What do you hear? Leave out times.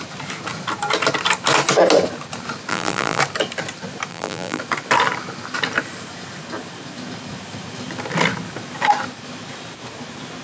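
Handling noise: scattered clicks, taps and short rattles of small objects being picked up and set down.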